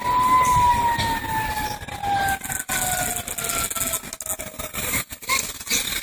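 Steam locomotive whistle sounding one long blast. Its pitch tops out about half a second in, then sags slowly as the blast goes on.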